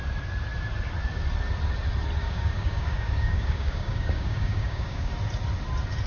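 Distant jet airliner rolling down a wet runway: a low rumble under a steady high engine whine, which has just risen in pitch before levelling off.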